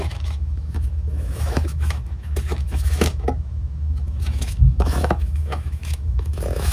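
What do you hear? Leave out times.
Tarot cards being handled and slid one by one from hand to hand.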